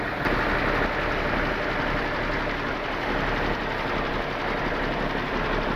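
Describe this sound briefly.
A truck engine idling steadily.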